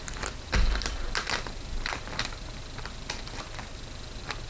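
Metallised anti-static bags crinkling and crackling in irregular sharp bursts as they are handled and laid down on a wooden table, with a single heavier thump about a second in.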